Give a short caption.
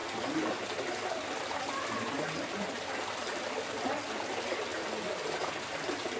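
Steady rush of running water, with indistinct voices of people talking underneath.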